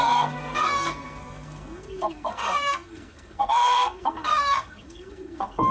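A hen clucking: about six short, separate calls, the loudest near the middle.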